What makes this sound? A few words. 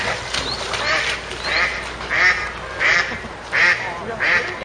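duck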